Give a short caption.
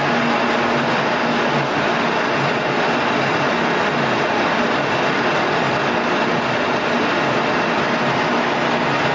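MODUL ZFWZ 250x5 gear hobbing machine running: a loud, steady mechanical drone with a faint hum, from its motors and gear drives.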